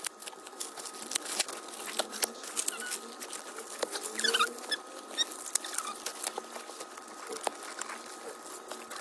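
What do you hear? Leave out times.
Plastic wrapping crinkling and tearing in quick, irregular crackles as it is picked open around a book, sped up.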